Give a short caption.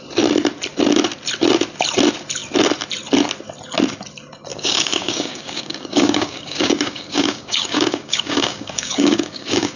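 Close-miked chewing and crunching of a frozen, translucent yellow jelly treat.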